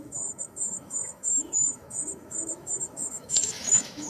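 High, thin begging calls of a northern cardinal fledgling, repeated steadily about four times a second. Near the end there is a brief louder scuff of noise.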